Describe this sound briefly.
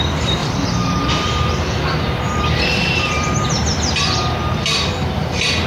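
Birds chirping and singing over a low steady rumble of traffic.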